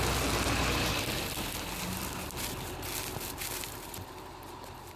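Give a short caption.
Pickup truck driving slowly over a stubble field.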